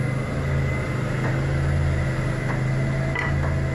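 Wood lathe running steadily with a bowl spinning on it, no cut being made, a steady low hum with a thin high whine. A single sharp tap about three and a half seconds in.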